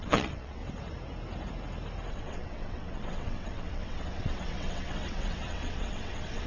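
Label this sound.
train carriages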